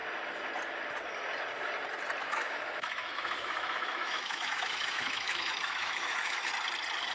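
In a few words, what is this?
toy tractor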